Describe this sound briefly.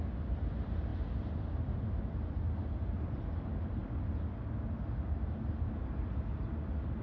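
Freight train of autorack cars rolling past in the distance: a steady, unbroken rumble.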